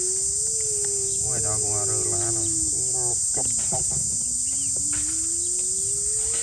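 Steady high-pitched chorus of insects, under a long low tone that wavers and slowly slides down and then up, with a short stretch of voice about one and a half seconds in.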